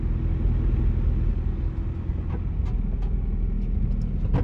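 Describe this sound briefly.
Steady low engine and road rumble heard inside a moving vehicle's cabin.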